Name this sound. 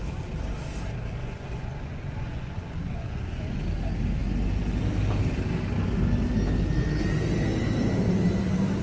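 traffic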